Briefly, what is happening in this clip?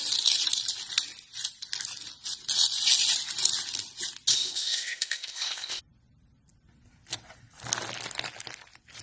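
Slime packed with pink pearl beads and pale beads being mixed and squeezed by hand: crunchy, crackly squishing in repeated waves.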